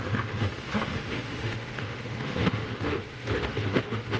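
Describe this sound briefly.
Plastic crinkling and rustling as food is tipped out of a plastic bag into a slow cooker lined with a plastic liner, a dense run of crackles and rattles.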